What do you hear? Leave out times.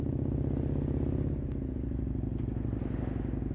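Motorcycle engine under way, heard from on the bike.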